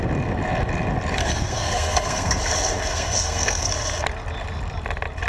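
Wind rumbling on the microphone of a bike-mounted action camera as a fixed-gear bicycle rides on asphalt, with steady tyre and road noise. There is a higher hiss in the middle and a few sharp clicks near the end.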